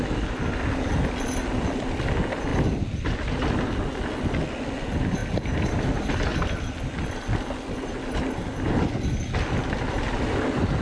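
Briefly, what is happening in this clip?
Mountain bike riding fast down a dirt singletrack: a dense, continuous rattle of the bike's frame and parts and the knobby tyres over rough ground.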